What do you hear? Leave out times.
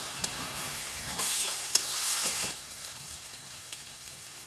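A taro-leaf and chickpea mixture sizzles in a wok while a spatula stirs it and scrapes against the metal, with a few sharp knocks of the spatula on the pan.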